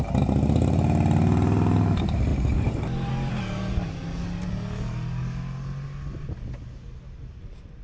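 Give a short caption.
Motorcycle engines running.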